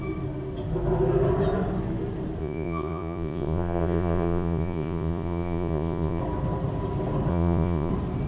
Lithuania - Industrial Harbour Crane
Recordist: Saso Puckovski
Description: Close to the harbour next to an industrial crane. Industrial noises, engines, breaking waves, people talking, bikes and birds in the distance. Recorded with ZOOM H2N Handy Recorder.